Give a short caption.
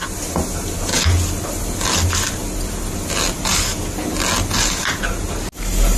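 A series of short, sharp, irregular cutting or scraping strokes, about a dozen, spaced unevenly.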